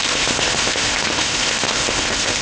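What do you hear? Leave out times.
Steady rain falling through the woods onto leaves and leaf litter: an even hiss with many separate drops ticking close by, some louder than others.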